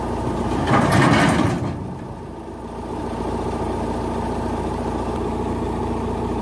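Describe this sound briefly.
Heavy engine idling steadily.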